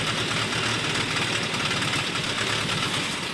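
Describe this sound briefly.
Tractor engine running while the tractor is driven on the road, with a low pulsing beat under loud wind and road noise.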